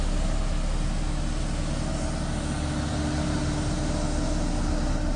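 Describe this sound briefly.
Diesel engine of a Hamm 3410 single-drum roller running steadily, a deep even rumble as the roller works loose soil.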